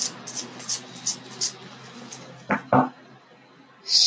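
A deck of fortune-telling cards being handled: a quick run of light snapping clicks, then two sharper taps on the table a little under three seconds in.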